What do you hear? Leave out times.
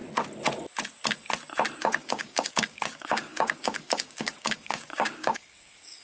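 Pestle pounding fish and chilies in a wooden mortar.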